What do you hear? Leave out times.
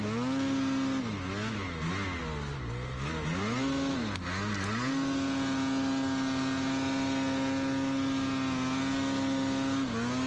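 Snowmobile engine revving while riding through deep powder, the pitch repeatedly dropping and climbing as the throttle is let off and opened again.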